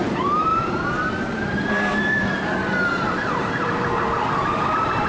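Emergency-vehicle siren sounding a slow wail. It rises about half a second in, holds high, falls away, then climbs again near the end.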